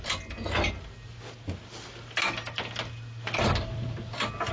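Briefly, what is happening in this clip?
Farm jack being worked by its handle.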